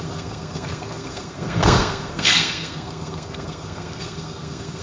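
Kitchen handling sounds over a faint steady hum: one sharp knock about two seconds in, then a short hiss about half a second later.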